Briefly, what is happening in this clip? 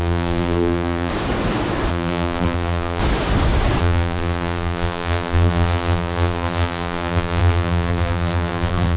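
Rough inlet water churning and boat wakes splashing as motor yachts run through under power.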